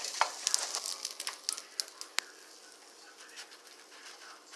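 Light, irregular clicks and crackles from a spatula and a hot oiled frying pan as a cooked pancake is lifted out. They die away after about two and a half seconds, leaving a faint hiss.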